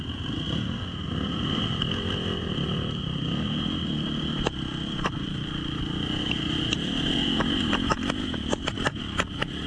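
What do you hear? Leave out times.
Off-road trail motorcycle engine running on the move.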